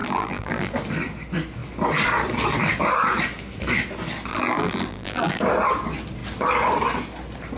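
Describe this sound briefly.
Small dogs growling and giving short barks in quick, irregular bursts throughout, the rough noises of play-wrestling with a cat.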